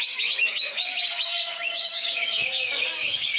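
Green leafbird (cucak hijau) singing a fast, continuous run of chirps and trills, with a steadier lower whistled note held through the middle.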